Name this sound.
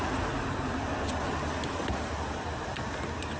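aerosol spray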